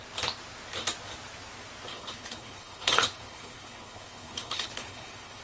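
Guinea pig drinking from a cage water bottle, its licks clicking against the metal spout. Scattered light clicks come at irregular gaps, with the loudest a little past two and a half seconds in.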